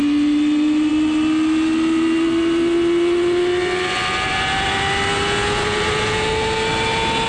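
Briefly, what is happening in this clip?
Motorcycle engine pulling away from walking pace and accelerating hard up through the gears.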